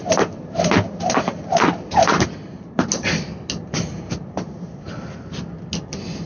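Jump rope strokes on a wooden porch deck, sharp slaps about twice a second, stopping about two seconds in. Then lighter clicks and rustles as the rope and its plastic handles are gathered up.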